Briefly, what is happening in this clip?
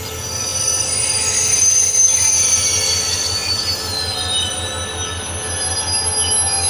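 SRT QSY-class diesel locomotive no. 5245 approaching slowly and braking to a stop, its engine running with a low, steady throb that grows louder as it nears.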